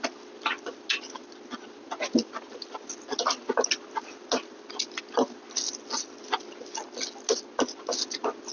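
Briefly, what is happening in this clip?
Close-up eating sounds: chewing and mouth smacks, with fingers mixing rice on ceramic plates, an irregular patter of small clicks and smacks.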